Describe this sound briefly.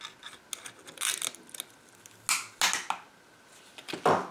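Long-nose pliers and gloved hands working the metal bracket of a tube-amplifier power transformer: short scrapes and sharp metal clicks.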